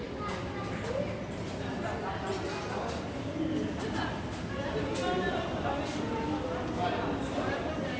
Chem. du Verdon, Toulouse, France - metro station
metro station
Captation : Zoom H4n
France métropolitaine, France, 19 December